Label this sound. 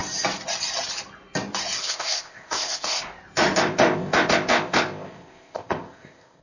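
pan stirring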